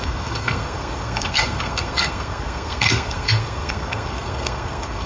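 Scattered light clicks and taps at an irregular pace, loudest around one and a half seconds in and again between two and a half and three and a half seconds in, over a faint steady background.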